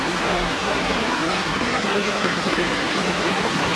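A small rocky creek runs over stones with a steady, low babble of flowing water.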